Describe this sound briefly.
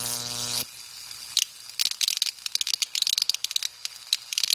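High-voltage electric arcs from a 15 kV transformer.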